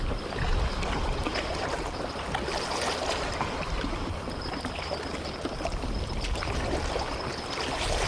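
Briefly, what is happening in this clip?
Seawater washing and lapping against a breakwater, an uneven wash with some louder surges, over a thin steady high whine.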